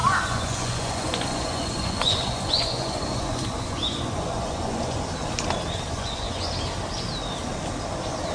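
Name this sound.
bird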